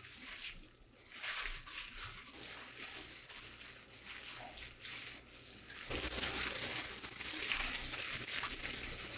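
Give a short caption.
Gloved hands rubbing and folding salted napa cabbage leaves in red pepper kimchi paste, the wet leaves rustling and squishing irregularly.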